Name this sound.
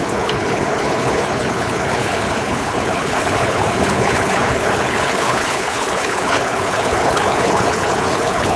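sea waves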